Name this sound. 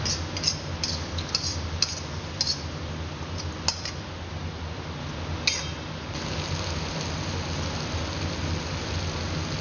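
cookware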